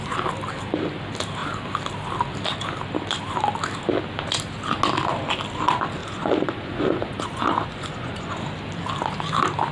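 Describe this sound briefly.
Close-miked eating: a person biting and chewing food into a clip-on microphone, heard as many short, sharp clicks and snaps at an irregular pace.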